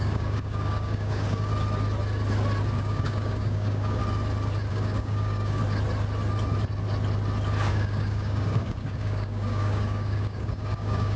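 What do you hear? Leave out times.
Fishing boat's inboard engine running steadily under way, heard from inside the wheelhouse as a constant low drone with a faint steady whine above it, over the hiss of wash and spray as the boat pushes through choppy sea.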